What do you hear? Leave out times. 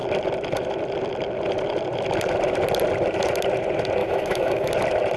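Mountain bike rolling along a dirt trail.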